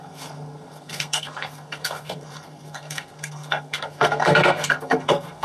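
Black plastic scooter fuel tank being handled and set down into the frame: a string of light plastic knocks, clicks and scrapes, busiest about four seconds in.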